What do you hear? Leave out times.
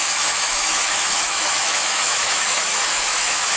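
Diced vegetables frying in hot oil in a metal kadai over a high flame: a steady, even sizzling hiss.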